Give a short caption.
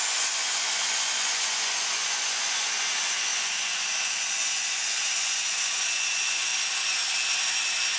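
Corded circular saw running under load, making a long continuous cut 1 3/8 inch deep along laminated wooden timber.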